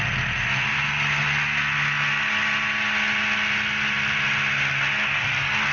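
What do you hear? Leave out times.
Electric drill running under load, boring into a ceramic-tiled wall with a long masonry bit.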